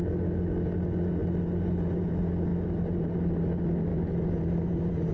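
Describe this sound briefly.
Motorcycle engine running steadily while riding at road speed, heard from on board.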